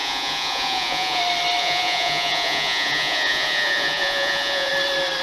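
Fanttik NEX L1 Pro cordless electric screwdriver driving a long screw into a wooden block, its motor whining steadily with a pitch that sinks slowly as the screw goes deeper.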